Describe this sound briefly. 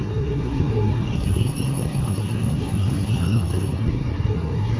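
Automated tafton bread-baking machinery running with a steady low rumble.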